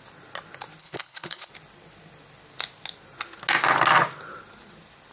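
Light clicks and scrapes of a knife tip levering at a press-fit wheel on a small die-cast metal toy van, then a louder clatter of handling lasting under a second, about three and a half seconds in.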